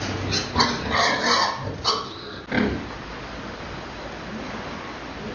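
Domestic pigs squealing and grunting in a rapid series of short calls, which stop about two and a half seconds in.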